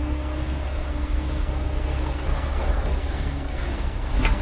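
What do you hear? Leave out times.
Doosan excavator's diesel engine running steadily under load.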